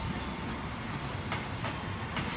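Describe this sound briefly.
Passenger train's wheels squealing as it rolls slowly through the station yard's tracks. Several high thin squeal tones come and go over a steady low rumble.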